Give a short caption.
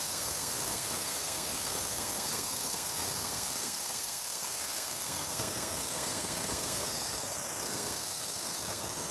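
Band sawmill sawing an oak log, running with a steady high hiss.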